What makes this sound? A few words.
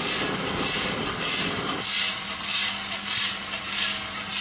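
coffee roaster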